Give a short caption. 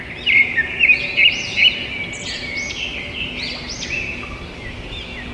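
Recorded birdsong, with clusters of chirps and warbling calls and a faint steady hum underneath.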